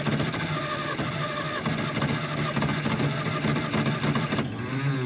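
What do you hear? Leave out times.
The starter motor of a 1954 Austin A30 cranks its four-cylinder A-series engine while starting fluid hisses from an aerosol into the carburettor intake. The engine fires a couple of times but does not catch.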